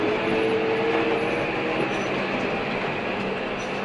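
Tractor engine and cab noise heard from inside the cab while driving, pulling a trailer loaded with about 14 tonnes of gravel. A steady running noise, with the engine note rising slightly about half a second in and then holding steady.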